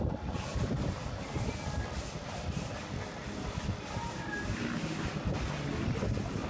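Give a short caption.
Supermoto racing motorcycles running around the circuit, their engines revving up and dropping back again and again as the riders shift gears.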